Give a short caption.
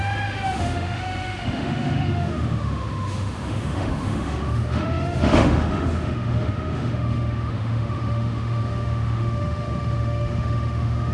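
Waste Management front-load garbage truck with a Curotto-Can arm at work: the natural-gas engine's rumble under a whine that rises and falls in pitch a few times as the hydraulics lift the can over the cab and dump it. Several sharp metal bangs come at intervals.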